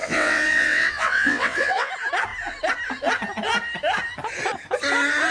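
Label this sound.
human laughter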